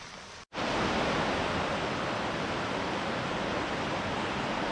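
Mountain stream rushing over rock slabs and small cascades: a steady, loud wash of water noise that starts abruptly after a momentary gap just under a second in.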